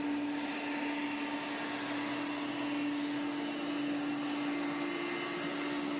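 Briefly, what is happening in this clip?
Jet airliner engine noise: a steady rushing roar with a held low hum and faint high whining tones, unchanging throughout.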